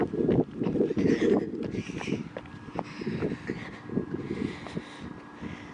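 Footsteps and wind buffeting the microphone of a handheld camera being carried while walking, in irregular bursts about twice a second with a few sharp clicks. A faint steady hum comes in underneath about halfway through.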